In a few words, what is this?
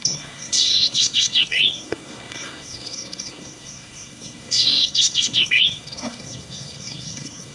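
cisticola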